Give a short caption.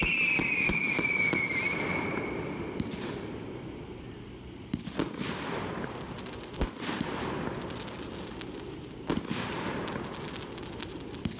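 Fireworks going off: a rapid, irregular crackle of sharp pops and bangs.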